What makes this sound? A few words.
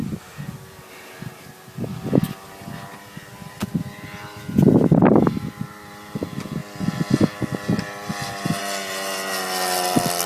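model airplane engine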